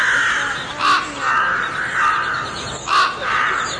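A large flock of black birds calling harshly, a dense overlapping din with two louder, sharper calls about one second and three seconds in.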